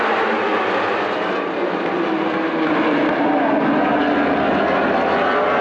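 A pack of superbike racing motorcycles running together on the circuit: many engine notes overlapping, rising and falling as the riders work the throttles.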